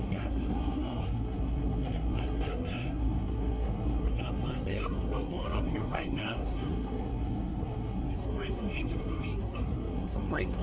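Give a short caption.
Steady road and engine noise inside a car cabin at highway speed, with a man's voice talking over it.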